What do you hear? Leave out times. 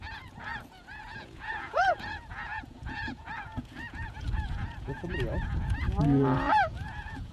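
A dense chorus of snow geese calling, many high honks overlapping without a break, with single louder calls standing out now and then.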